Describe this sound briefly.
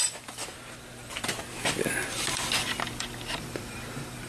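Small metal clicks and clinks as the desoldered sheet-metal cover of a transceiver's VCO shield can is prised off.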